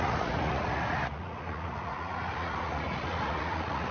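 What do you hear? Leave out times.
Steady road noise of a vehicle driving.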